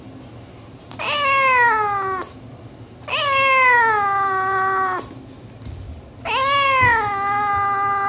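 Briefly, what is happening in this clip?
Cat meowing repeatedly.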